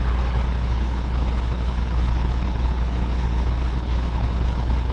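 Steady low hum under a faint, even hiss of background noise, with no distinct events.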